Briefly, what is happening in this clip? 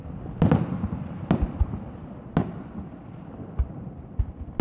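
Aerial firework shells bursting with sharp bangs.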